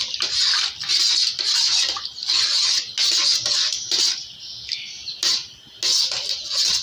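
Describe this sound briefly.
Metal spoon stirring and scraping against a stainless steel pot while boiling water from a kettle pours in and cooks cornstarch slurry into pap.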